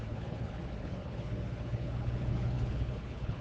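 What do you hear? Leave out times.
Volvo B5LH hybrid bus heard from inside the saloon while under way.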